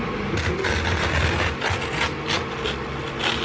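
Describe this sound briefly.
A cardboard mailer envelope being handled and slid across a desk.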